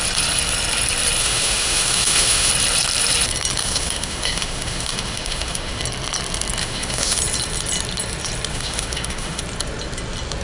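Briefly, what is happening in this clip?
Food sizzling in a small frying pan on a portable gas cartridge stove.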